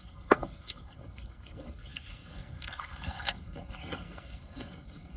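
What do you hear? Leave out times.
River water lapping and splashing against a raft, over a steady low rumble of wind on the microphone.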